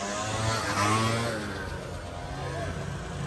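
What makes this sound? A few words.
motor scooter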